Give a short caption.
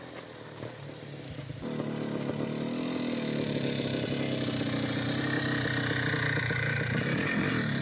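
1981 Yamaha YZ465's single-cylinder two-stroke engine revving up and down as the motocross bike is ridden, its note rising and falling through the gears.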